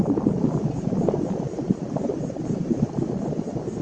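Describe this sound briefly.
Steady, irregular rushing noise of wind buffeting the microphone outdoors by open water.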